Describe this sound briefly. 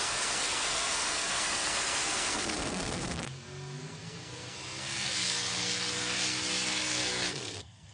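High-powered off-road racing engines at full throttle.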